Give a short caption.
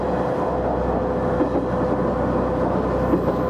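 KiHa 100 diesel railcar running along the line, heard from inside the car. A steady engine drone with a constant whine mixes with wheel-and-rail noise, broken by occasional clicks from the track.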